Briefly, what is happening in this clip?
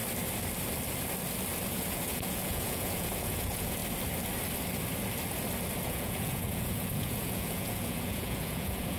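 Steady rain falling, with gusts of wind rumbling low.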